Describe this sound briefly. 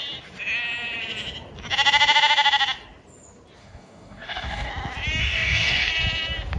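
Zwartbles sheep bleating, about seven calls one after another at different pitches.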